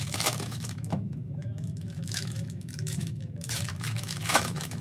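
Foil trading-card pack crinkling and tearing open in the hands, with crackly bursts at the start and again about four seconds in.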